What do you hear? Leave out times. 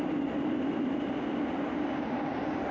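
Madrid Metro Line 12 train, heard from inside the car, pulling out of the station and accelerating into the tunnel.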